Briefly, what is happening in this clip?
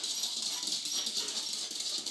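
A small spaniel's claws scratching at a wooden door and pattering on a wooden floor as it jumps to be let out: a steady scratchy rustle full of small ticks, with a few brief high squeaks.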